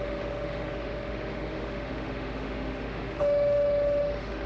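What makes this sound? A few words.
singing bowl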